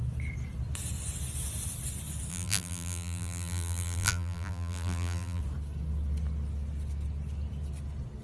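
Handheld lighters being worked, giving two sharp clicks, about two and a half seconds in and about four seconds in, over a steady low outdoor rumble. A faint high hiss runs from about half a second in until the second click, and the sound cuts off abruptly just before the end.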